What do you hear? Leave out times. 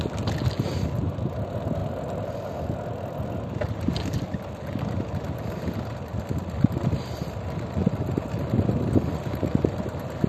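A car on the road: steady engine and road noise, with wind buffeting the microphone.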